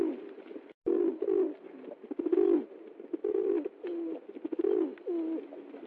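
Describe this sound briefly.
Pigeon cooing.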